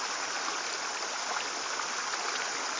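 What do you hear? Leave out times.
Water running over rocks, a steady rushing sound, with a few light clicks.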